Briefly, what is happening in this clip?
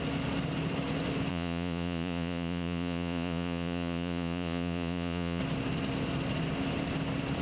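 Weight-shift microlight trike's engine and propeller running steadily at low power during warm-up, heard loud and close from the trike's own airframe.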